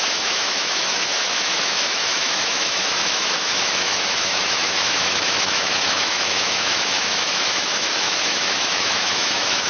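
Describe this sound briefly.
Gyroplane in flight: a steady engine and propeller drone under heavy wind rush and buffeting on the microphone.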